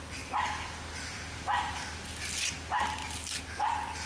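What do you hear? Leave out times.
Broad metal scraper pressing and scraping lightweight bonding plaster into a deep gap in the wall, with brief scrapes against the plaster.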